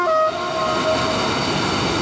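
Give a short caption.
Freight train of rail tank wagons rolling past, a steady noise of wheels on rail joints and track.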